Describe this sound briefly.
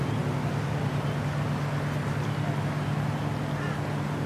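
Steady low engine-like drone, with faint short high chirps of a small bird a few times over it.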